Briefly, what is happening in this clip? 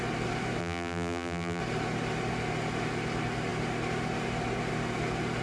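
Electric fireplace running: a steady, faint motor-and-fan hum over an even hiss, with no crackle of burning wood.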